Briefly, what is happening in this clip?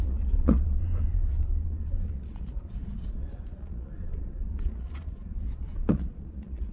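Hands handling a Canon RF-S18-45mm kit lens: scattered small plastic clicks and taps over a low handling rumble.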